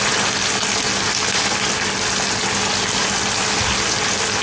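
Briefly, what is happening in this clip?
Chicken pieces in a thick chilli-tomato sauce sizzling and bubbling gently in a frying pan, with a few faint clicks.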